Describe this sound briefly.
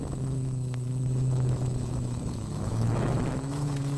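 Quadcopter's four brushless motors (Turnigy SK3 2822) and 8×4.5 propellers humming in flight, the pitch sliding down and back up as the throttle changes.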